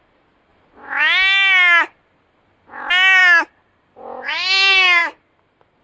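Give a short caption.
An animal calling.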